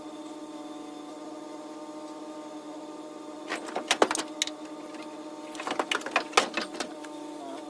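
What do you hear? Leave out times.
Cordless drill driving screws into pine 2x4 bracing in two short runs, the motor pitch sweeping up and down as each screw goes in. Scattered knocks of lumber being set and shifted on the wooden blocks come before and after.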